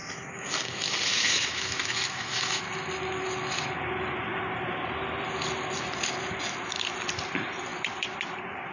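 Dry fallen leaves rustling and crunching under a husky puppy moving through them on grass. Near the end come three quick sharp clicks.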